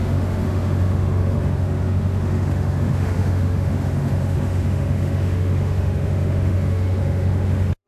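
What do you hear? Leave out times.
Motorboat engine running steadily under way, a low, even hum.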